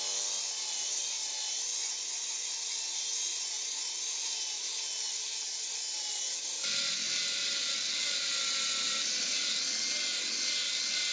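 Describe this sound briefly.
Electric angle grinder with a sanding disc running against a spring-steel machete blade: a steady motor whine over a grinding hiss, the whine's pitch wavering as the disc is pressed onto the steel in the later part.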